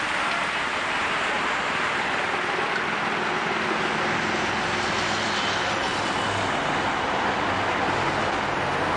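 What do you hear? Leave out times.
A large peloton of racing bicycles passes at speed.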